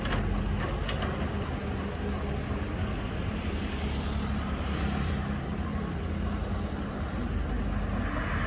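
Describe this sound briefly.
Diesel engines of a small crawler dozer and a CAT 313C hydraulic excavator running under load as the dozer pushes soil and the excavator digs.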